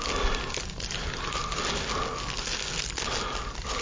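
A plastic mailer envelope being pulled and torn open by hand: faint rustling of the plastic, with one sharp tearing snap about three seconds in. The mailer is hard to tear open.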